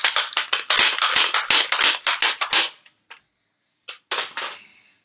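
Yellow Nerf blaster being worked and fired in quick succession: a fast run of sharp plastic snaps and clacks for about three seconds, then it stops. A short, softer noise follows about four seconds in.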